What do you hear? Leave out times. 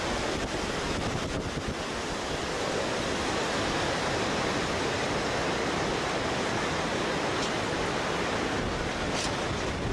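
Steady rush of a fast whitewater river, mixed with wind buffeting the microphone.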